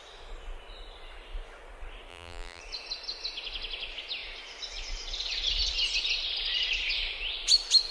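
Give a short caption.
Songbirds singing together in a dense chorus of overlapping chirps and trills, swelling and fading in waves.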